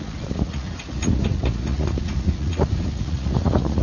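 An engine running with an uneven low rumble, joined from about a second in by irregular sharp metallic ticks, several a second.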